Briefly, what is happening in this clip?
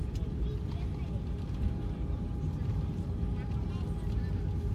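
Airbus A320 cabin noise during the landing rollout: a loud, steady low rumble from the engines and the wheels on the runway.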